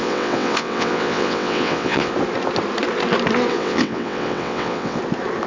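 Honeybees swarming around an opened karakovan hive during the honey harvest, buzzing in a steady hum of several overlapping pitches, with a few sharp knocks.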